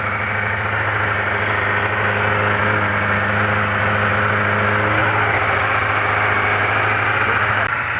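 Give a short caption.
Honda CBR600 inline four-cylinder motorcycle engine, mounted in a go-kart, running at a steady idle with a slight rise and fall in loudness.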